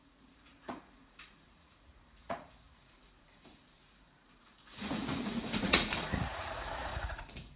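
Two short knocks, then a loud flurry of macaw wing flapping for about three seconds as the bird takes off from the sill.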